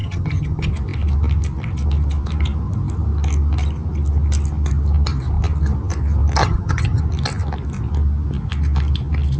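Munchkin cat chewing and crunching dry cat food mixed with wet food from its bowl: a quick, irregular run of small crisp crunches and clicks. Underneath is a low rumble that swells and fades about once a second.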